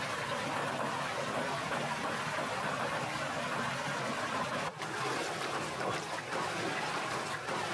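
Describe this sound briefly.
Steady rush of a forest stream and small waterfall, with splashing as a person wades and swims in the water.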